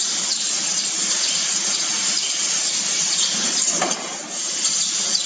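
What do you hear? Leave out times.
Fiber laser metal-cutting machine cutting sheet metal.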